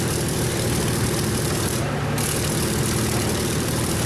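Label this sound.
aircraft engine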